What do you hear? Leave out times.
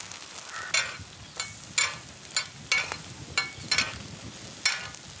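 Eggs sizzling on a large flat griddle.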